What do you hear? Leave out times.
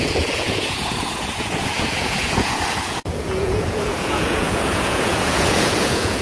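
Small sea waves breaking and washing up over sand, the surf swelling and easing in repeated surges, with wind on the microphone.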